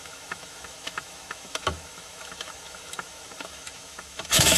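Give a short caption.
Japanese raccoon dogs foraging in dry leaf litter close by.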